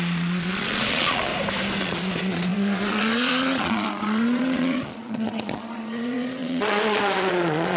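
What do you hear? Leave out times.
Rally cars driven flat out one after another, engines revving hard with the pitch climbing and dropping through gear changes and lifts, with tyre and gravel noise.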